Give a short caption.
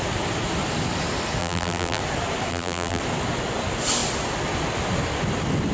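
R160 subway train running on elevated track, a steady low rumble.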